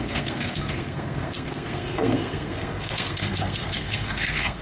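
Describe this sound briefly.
A knife slicing an onion into thin pieces: two runs of quick, even cuts.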